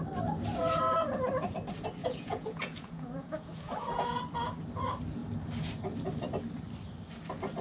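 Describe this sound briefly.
A flock of backyard hens clucking in a chicken coop, with many short overlapping calls throughout.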